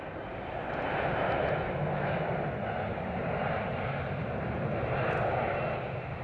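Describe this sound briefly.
Boeing 747-400 jumbo jet on final approach, its four jet engines running as a broad, loud rumble with a thin high whine that slowly drops in pitch.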